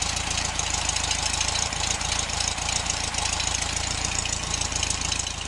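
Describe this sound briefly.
1967 VW Beetle's air-cooled flat-four engine idling steadily.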